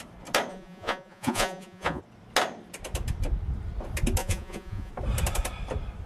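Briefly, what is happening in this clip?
Hand ratchet wrench clicking in short, irregular runs of strokes as bolts on a landing-gear fitting are worked, with sharp metallic clicks and taps.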